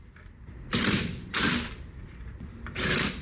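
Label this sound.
impact wrench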